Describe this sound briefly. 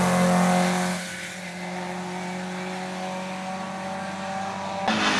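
Renault Clio RS race car's four-cylinder engine revving hard: the note drops as the car brakes into a bend and climbs again as it accelerates out. This happens several times over a series of passes.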